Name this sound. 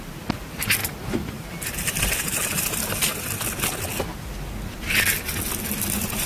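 sprinkles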